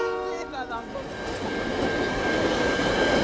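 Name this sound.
train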